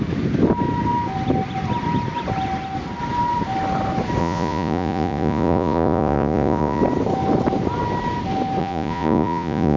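A two-tone hi-lo siren switching between a higher and a lower pitch about twice a second, starting about half a second in, over wind rushing on the microphone of a moving bicycle.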